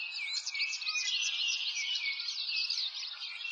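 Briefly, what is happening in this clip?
A dense chorus of small birds singing and chirping, with quick high calls overlapping throughout.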